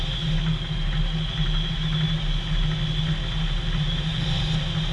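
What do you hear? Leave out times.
Vehicle engine running steadily at cruising speed, with an even drone and road noise that stay constant throughout.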